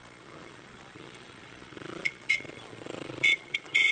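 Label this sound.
vehicle horn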